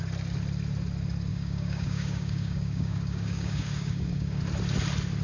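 Boat engine running at a steady speed, a constant low drone, with the rush of water along the hull.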